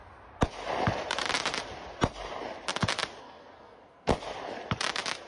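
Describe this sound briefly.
Aerial fireworks going off.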